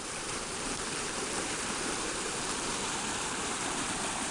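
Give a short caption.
Steady rushing of flowing river water.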